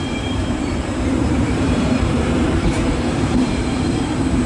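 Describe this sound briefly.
Trenitalia Intercity train with an E401 cab car rolling past alongside the platform: a steady rumble of wheels and coaches on the track, with a faint high wheel squeal fading early.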